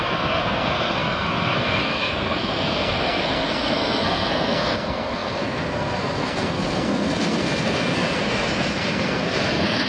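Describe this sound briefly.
Boeing 777 airliner's twin jet engines running at low thrust as it taxis and turns onto the runway: a steady jet roar.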